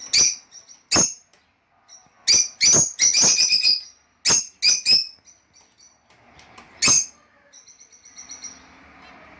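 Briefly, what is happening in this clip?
Lovebirds calling: a string of short, sharp, high chirps at irregular intervals.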